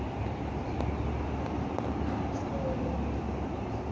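Steady low outdoor rumble, with one sharp click a little over one and a half seconds in.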